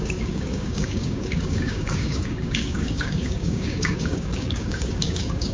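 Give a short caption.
Rain falling on a sandy gravel yard: scattered drops tick and drip over a steady low background.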